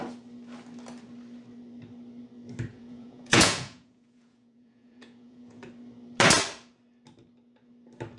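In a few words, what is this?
pneumatic stapler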